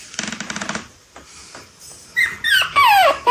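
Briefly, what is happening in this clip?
Four-week-old puppies whining and yipping.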